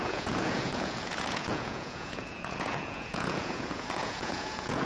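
New Year's Eve fireworks and firecrackers going off all around. Loud sharp bangs come at irregular intervals, a second or less apart, over a constant din of more distant bangs and crackle.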